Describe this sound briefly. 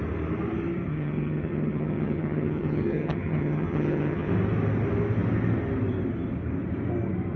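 Street traffic.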